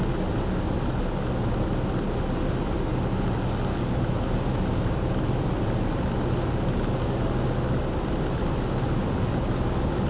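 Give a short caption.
Cessna 172S's four-cylinder Lycoming engine and propeller droning steadily in cruise flight, heard inside the cabin as a constant low hum over rushing airflow.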